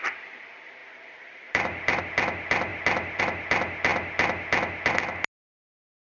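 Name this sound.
door knocking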